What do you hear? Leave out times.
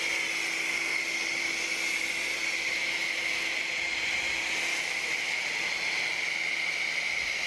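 Foam cannon on a Sun Joe electric pressure washer spraying thick soap foam, a loud, steady hiss of spray.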